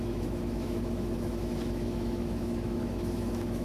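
Room tone: a steady low hum of two held tones over a faint hiss, unchanging throughout.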